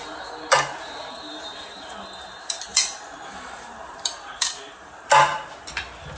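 Metal tongs clinking and scraping against a metal sheet pan and wire rack as roast pork shoulder is pulled apart: a few sharp, separate clinks, the loudest about five seconds in, followed by a low thump, over a faint steady hum.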